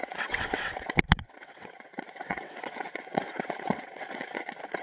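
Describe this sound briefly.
Underwater sound picked up by a GoPro camera in its waterproof housing: a steady, muffled water hiss with irregular sharp clicks and knocks throughout.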